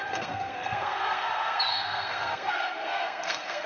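Live court sound of a handball match in an indoor hall: players shouting across the court, and a few sharp ball impacts in the second half.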